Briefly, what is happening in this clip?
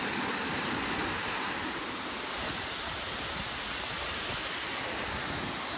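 Waterfall pouring over rock ledges into a plunge pool: a steady, even rush of falling water.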